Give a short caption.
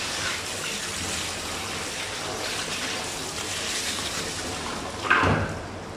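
Water running from a hose onto a wooden cutting board as pieces of tuna are rinsed under it, with a few knocks as the fish is handled on the board.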